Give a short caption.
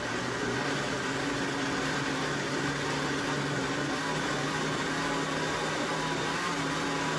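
Oster OLIQ610 1400 W blender running steadily, its motor and blade whirring as it blends corn kernels and liquid into a smooth corn cream.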